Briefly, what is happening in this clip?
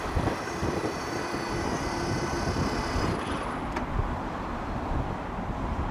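381 series electric train running past on the track and moving away.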